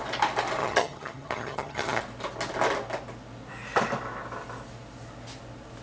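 Colouring on paper: quick scratchy back-and-forth strokes of a colouring pencil or marker, with small clicks and a sharper knock about three and a half seconds in, then lighter strokes. A steady low electrical hum runs underneath.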